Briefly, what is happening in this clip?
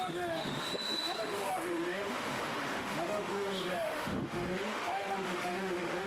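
A man speaking into a handheld interview microphone, over steady background noise.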